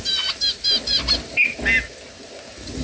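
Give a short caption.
Bulbuls at the nest chirping.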